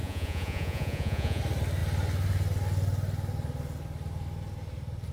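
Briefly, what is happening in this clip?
A motor vehicle passing.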